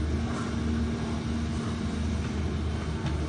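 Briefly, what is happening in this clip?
Diesel engine of a long-reach Volvo excavator running steadily under load while the boom swings out and lowers the bucket.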